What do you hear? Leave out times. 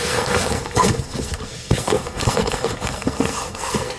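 Cardboard shipping case and plastic blister-packed Hot Wheels cards being handled as a card is pulled from the top row: irregular rustling and scraping with scattered clacks.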